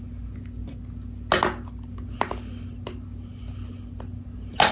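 iPhone 5c being snapped back together by hand: a few light clicks and taps of the display and plastic housing, then one sharp snap near the end as it closes.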